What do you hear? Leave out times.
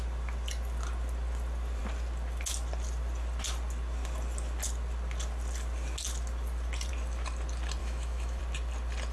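A person chewing and biting food close to the microphone.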